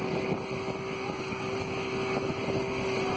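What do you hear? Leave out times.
Pontoon boat's motor running steadily under way, a constant hum, with wind noise on the microphone and scattered light knocks.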